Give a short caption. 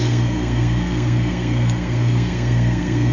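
Steam pressing equipment at a tailor's ironing station, with a hose-fed steam iron, running with a low electric hum that pulses on and off in a fast, even rhythm.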